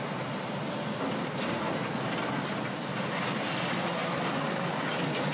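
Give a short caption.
Hydraulic excavators working a pile of brick demolition rubble: engines running steadily, with irregular scrapes and crashes as rubble is scooped and dropped.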